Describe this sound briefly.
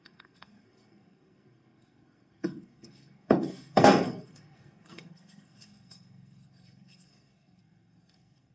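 Metal casing and parts of a figurine-shaped gas table lighter clicking, tapping and clanking as it is taken apart by hand. There are scattered light taps and scrapes.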